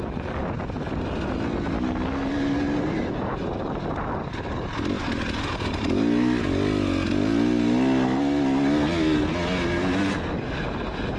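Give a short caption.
Husqvarna dirt bike engine revving hard and easing off over and over as the rider accelerates along the track.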